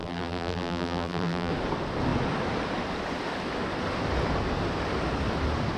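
Sea surf washing steadily against a rocky shore, with wind buffeting the microphone in low gusts.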